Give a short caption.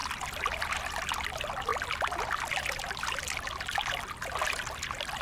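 Steady trickling, water-like noise made of many small crackles, with no break.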